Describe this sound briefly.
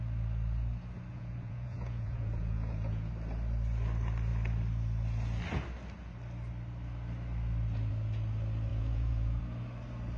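Hydraulic excavator's diesel engine running steadily under load while a Trevi Benne MK 20 demolition multiprocessor on its arm crushes and pulls down a building's roof and walls.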